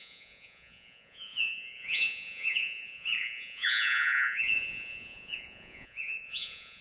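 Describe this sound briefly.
Birdsong: birds chirping in runs of short, high notes.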